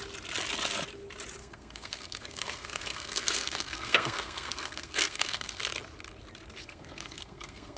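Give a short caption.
Foil wrappers of Cadbury Dairy Milk bars crinkling as they are peeled off and the chocolate is handled over a pot of broken pieces.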